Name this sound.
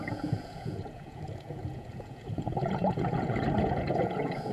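scuba bubbles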